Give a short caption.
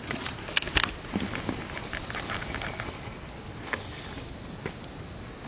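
Steady high-pitched chorus of rainforest insects, one unbroken shrill tone.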